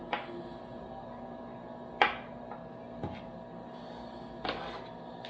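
A few light clicks and knocks from small reagent bottles and a syringe being handled on a tabletop, the sharpest about one and a half seconds in, over a faint steady hum.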